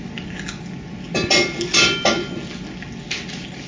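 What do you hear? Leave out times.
Tableware clinking.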